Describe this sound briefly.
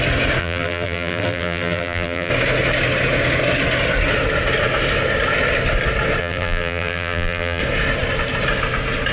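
John Deere 8295R tractor's diesel engine running under load as it pulls a KMC 6-36 peanut digger-inverter through dry, hard ground, with the inverter's continuous rattling and clattering of chains, steel and soil.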